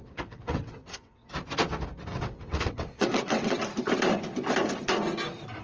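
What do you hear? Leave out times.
Cordless drill drilling through a sheet-metal floor patch in a truck cab, for pop rivets, in several short bursts with clicks and knocks between.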